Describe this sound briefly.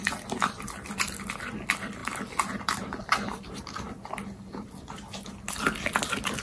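Alaskan Malamute chewing and biting through a chunk of raw meat.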